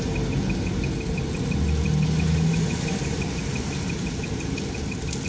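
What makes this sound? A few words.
car engine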